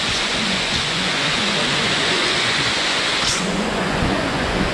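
Steady rush of flowing water from the stream below the forest trail. A few footsteps on the dirt path sound through it, with one sharper crack about three and a half seconds in.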